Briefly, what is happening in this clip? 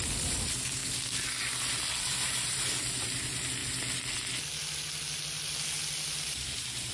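Pork belly strips and garlic cloves sizzling on a griddle pan.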